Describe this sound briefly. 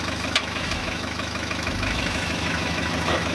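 Engine of the machine lifting the cast iron engine crane, idling steadily.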